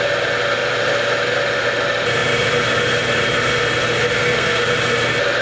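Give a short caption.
A belt-driven lubricity tester runs steadily. Its wheel turns through honey against a lever-loaded test bearing, giving a steady whine over a hum.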